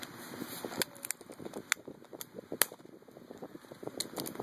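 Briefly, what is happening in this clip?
Cardboard packaging of 2012 Panini Absolute football cards being handled and opened: rustling and scraping of cardboard, with scattered sharp clicks and snaps as the flaps and packs are worked.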